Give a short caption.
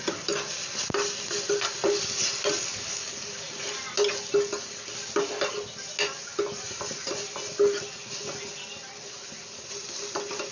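Chopped vegetables sizzling in a hot pan while a metal spoon stirs them.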